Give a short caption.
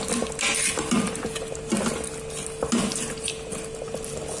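Wooden spoon stirring a chicken and potato curry in a stainless-steel Instant Pot inner pot, with irregular soft knocks and scrapes against the pot.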